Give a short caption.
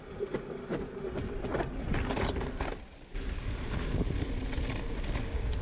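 Mountain bike rolling fast over dirt singletrack: tires crunching and rumbling on the trail, with the bike clattering over bumps.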